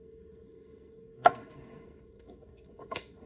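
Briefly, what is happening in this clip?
Spice jars and their shaker caps being handled, tapped and set down on a kitchen counter.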